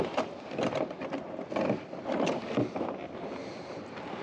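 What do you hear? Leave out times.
Irregular knocks, taps and rustling of handling fish and tackle aboard a plastic fishing kayak, over a steady outdoor haze.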